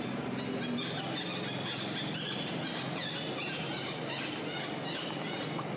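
A rapid flurry of short, high-pitched animal chirps and squeaks, many overlapping, starting about half a second in and fading near the end.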